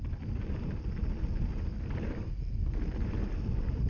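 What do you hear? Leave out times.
Mountain bike riding fast down a gravel trail: tyres rumbling over the loose surface and the bike rattling over bumps, under heavy wind buffeting on the camera microphone, with frequent brief surges.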